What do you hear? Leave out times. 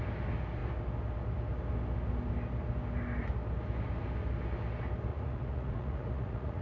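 A crew boat's marine diesel engines running steadily during a berthing manoeuvre, a continuous low drone.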